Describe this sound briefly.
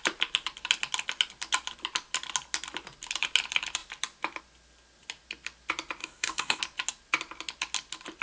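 Typing on an Octagon V3 mechanical keyboard with Krytox 105-lubed Everglide Sakura Pink 45 g linear switches in an aluminium plate and GMK keycaps.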